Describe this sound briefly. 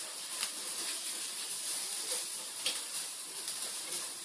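Chopped onion and ground spices sizzling steadily in hot oil and butter in a non-stick pan, with a few short scrapes and taps of a spatula stirring them.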